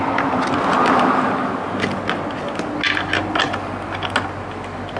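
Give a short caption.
Irregular small clicks and ticks of a T25 Torx bit turning out a screw from the plastic fog light housing.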